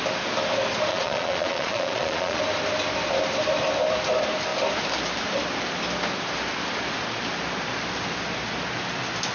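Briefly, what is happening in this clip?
Heavy rain pouring down, an even hiss with scattered drip ticks.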